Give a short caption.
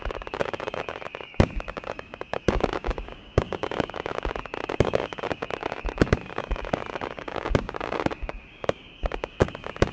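Extra-large starmine, a rapid-fire barrage of aerial firework shells.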